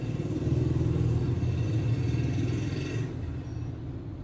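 Low rumble of a passing road vehicle, swelling about a second in and fading after about three seconds.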